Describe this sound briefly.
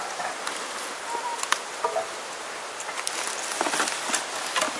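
Scattered light clicks and taps over a faint steady hiss.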